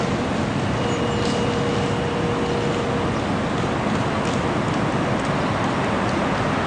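Alstom Citadis tram approaching along grassed track: a steady low running noise, with a steady whine that stops about two and a half seconds in.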